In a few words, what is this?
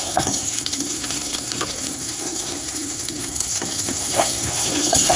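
frying food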